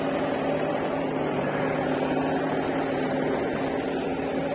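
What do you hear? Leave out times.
Diesel engines of a JCB backhoe loader and a Mahindra tractor running steadily.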